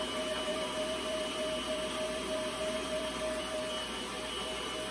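Electric stand mixer motor running steadily with a constant whine as its beater whips eggs in a stainless steel bowl.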